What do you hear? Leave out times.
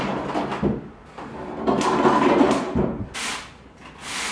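Push broom sweeping a tung-oil-sealed concrete floor.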